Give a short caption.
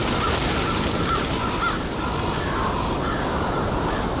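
Crows cawing repeatedly over a steady wind-like rushing ambience.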